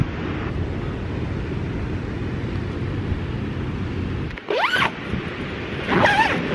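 Steady rush of wind and sea surf, then a tent door zipper pulled twice in quick strokes, the first rising in pitch, about four and a half and six seconds in.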